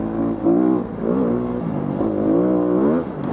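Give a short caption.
Dirt bike engine revving up and falling back again and again as it is ridden on a trail.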